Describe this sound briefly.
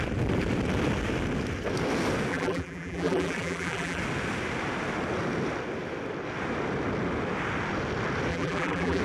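Freefall wind rushing loudly and steadily over a skydiver's camera microphone.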